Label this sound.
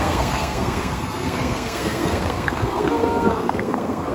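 sea waves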